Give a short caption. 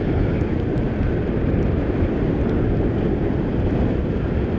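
Steady rush of wind buffeting an action camera's microphone in flight under a tandem paraglider.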